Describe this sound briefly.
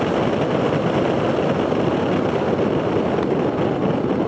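Cessna 310 twin-engine aircraft rolling down the runway after landing, heard from a camera mounted under the fuselage.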